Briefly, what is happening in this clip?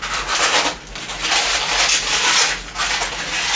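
Inflated latex 260 modelling balloons rubbing against each other and the hands while being twisted into pinch twists, in repeated bursts of rubbing.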